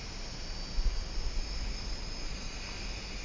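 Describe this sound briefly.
Distant DJI F450 quadcopter buzzing in flight, a thin high whine that wavers slightly in pitch, over a low rumble.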